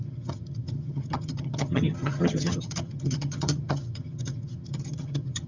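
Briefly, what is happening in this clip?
Scattered light clicks and scratches of a small screwdriver and metal construction parts being handled as small screws are tightened down.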